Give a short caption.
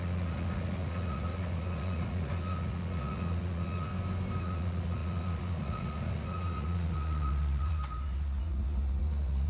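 Heavy diesel engine running steadily.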